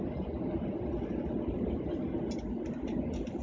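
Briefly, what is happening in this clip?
Steady low rumble of a jet airliner's engines and cabin, heard from a window seat over the wing while the plane moves along the ground before take-off.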